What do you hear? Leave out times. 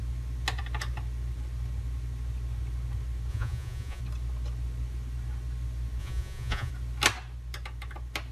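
Small, scattered clicks and ticks of a screwdriver working the screws out of the back of a radio's case.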